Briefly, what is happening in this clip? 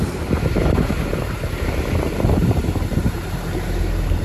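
Wind buffeting the microphone over water rushing and splashing past a sailboat's hull in choppy sea, in uneven gusts.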